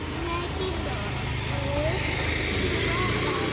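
A steady low engine rumble, with faint voices over it.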